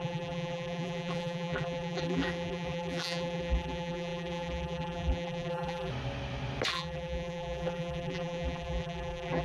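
A few sharp metal clinks and knocks of hand tools being handled at a dirt bike's rear axle; the loudest, with a short ring, comes about six and a half seconds in. A steady low hum lies underneath.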